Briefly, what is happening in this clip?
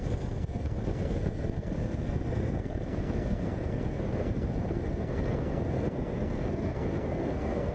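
The Piper Pacer's Lycoming O-290-D2 four-cylinder engine and propeller running steadily and loudly during the takeoff roll.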